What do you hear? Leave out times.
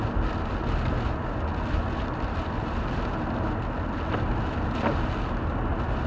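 Steady road and tyre noise inside a moving car on a country road.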